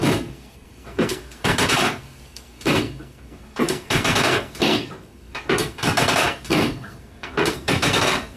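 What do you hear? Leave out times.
Chiropractic drop table knocking down again and again under quick hand thrusts on the lower back.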